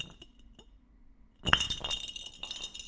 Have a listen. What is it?
Sound effects > Objects / House appliances
Glass bottle rolling 4
A glass bottle rolling on a concrete floor (in the recycling room). Recorded with a Zoom H1.